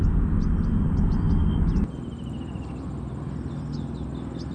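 Outdoor marsh ambience: birds chirping repeatedly and a rapid trill, with a low rumble on the microphone that stops abruptly about two seconds in.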